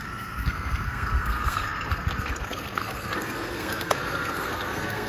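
Water lapping and sloshing in a plastic kiddie pool as puppies drink and paddle at its edge, over a low rumble on the microphone.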